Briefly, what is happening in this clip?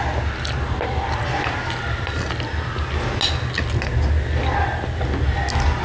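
Fork clicking and scraping against a ceramic bowl while noodles are eaten.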